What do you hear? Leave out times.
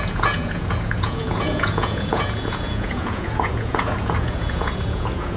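Golden retriever puppy eating from a stainless steel bowl: faint chewing with scattered small clicks and ticks as it works at the food against the bowl.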